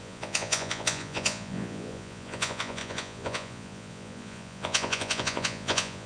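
Plastic keypad buttons of a Cisco IP Phone 7975 clicking in three quick runs of presses. This is multi-tap text entry: each run steps repeatedly through the letters on one key to pick a single character.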